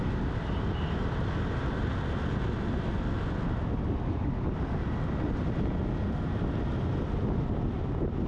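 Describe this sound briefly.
Car driving on a highway: a steady low rumble of engine and tyre noise.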